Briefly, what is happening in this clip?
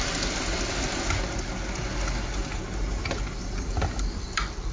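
Märklin Z scale model steam locomotive running on its track.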